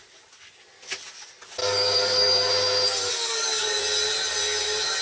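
Table saw switched on about two seconds in and running steadily, its blade cutting through an MDF board with the pitch dipping slightly under the load.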